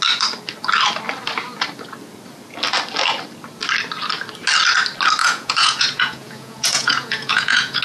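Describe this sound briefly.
Hard candies being sucked and chewed in the mouth: irregular wet mouth clicks and crunching.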